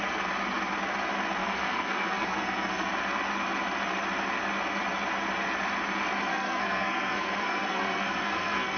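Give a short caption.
Electric stand mixer running, its flat beater working chocolate-chip cookie dough in a stainless steel bowl.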